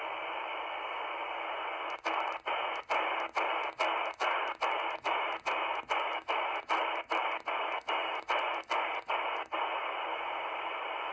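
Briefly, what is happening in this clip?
XHDATA D-808 shortwave receiver in upper-sideband mode giving out steady hiss from its speaker while being tuned step by step.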